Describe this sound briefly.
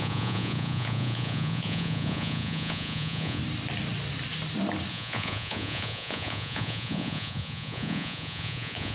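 Wooden spatula stirring flaked milkfish and onions in a frying pan, with irregular scrapes and taps against the pan over the sizzle of the fish frying.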